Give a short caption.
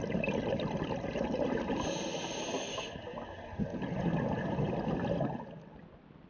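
Scuba diver breathing through a regulator underwater.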